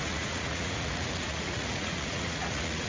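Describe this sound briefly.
Heavy rain of a derecho thunderstorm falling steadily, a dense even hiss.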